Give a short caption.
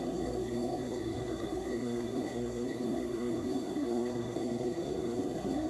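Oven running with its door closed: a faint, steady hum made of a few constant tones over a light hiss, unchanging throughout.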